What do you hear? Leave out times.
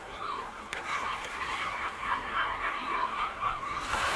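A flock of birds calling continuously, many short calls overlapping.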